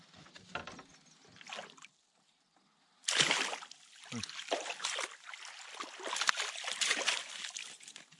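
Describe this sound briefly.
Water splashing and sloshing at a canoe, with irregular knocks and rattles.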